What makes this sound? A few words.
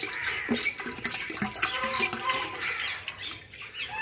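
pouring liquid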